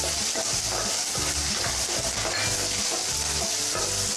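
Whole spices, chillies and curry leaves sizzling in hot oil in a non-stick frying pan while a spatula stirs and scrapes them round, with a steady high hiss and small scattered clicks of the spatula and seeds against the pan.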